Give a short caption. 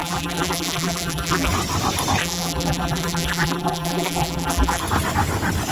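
A Rottweiler panting, a steady run of quick, even breaths close to the microphone.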